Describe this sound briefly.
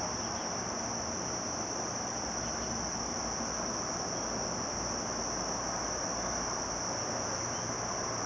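Steady high-pitched drone of an outdoor insect chorus.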